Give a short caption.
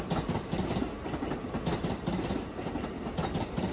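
R211A subway train pulling away.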